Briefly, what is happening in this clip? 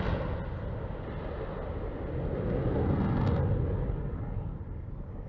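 Jet aircraft making a pass.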